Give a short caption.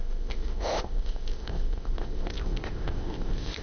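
Close-miked mouth sounds of a person eating soft layered crepe cake: wet chewing and smacking, with scattered sharp clicks, over a steady low hum.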